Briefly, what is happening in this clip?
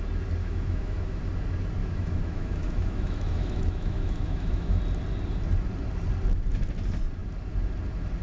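Steady low rumble of a car's engine and tyres, heard from inside the cabin while driving slowly in traffic.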